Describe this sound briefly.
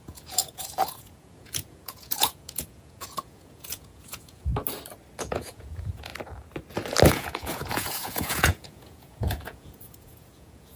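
Clear glitter slime stretched, squeezed and dropped by hand, giving sticky crackles, clicks and pops in scattered bursts.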